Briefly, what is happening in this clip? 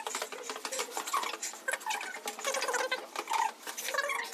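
Footsteps and scuffing on the steps of a narrow brick spiral staircase, a steady run of quick taps and shuffles as someone climbs.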